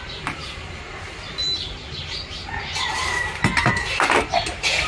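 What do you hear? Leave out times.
Steel kitchen utensils, small bowls and a tumbler, clinking and knocking as they are picked up and set down.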